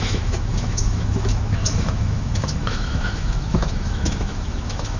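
Footsteps on paving and handling noise from a handheld camera while walking, scattered soft clicks over a low steady rumble.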